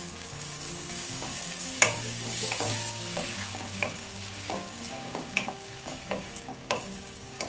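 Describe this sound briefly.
Grated tomato sizzling in hot oil with fried onions in a stainless steel wok, stirred with a wooden spatula that knocks and scrapes against the pan.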